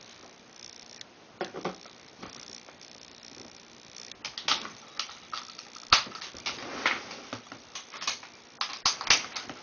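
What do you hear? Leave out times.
Handling noise from a piano accordion and a pair of pliers on a table.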